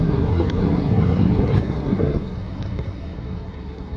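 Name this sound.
car traffic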